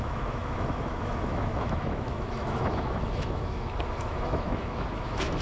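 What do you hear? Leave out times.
Wind buffeting a GoPro's microphone during a bike ride, a steady low rumble mixed with tyre and road noise.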